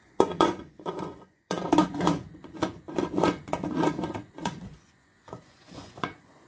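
Aluminium pressure cooker lid clattering and scraping against the pot's rim as it is put on and closed, in a series of metal knocks.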